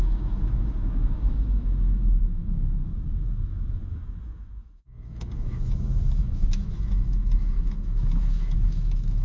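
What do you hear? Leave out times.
Mitsubishi ASX II's 1.3-litre four-cylinder petrol engine driving at low city speeds, heard from inside the cabin over road rumble, its note rising and falling as the car pulls away and changes gear.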